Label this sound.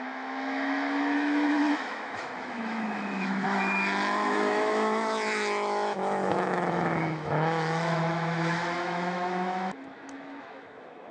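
rally car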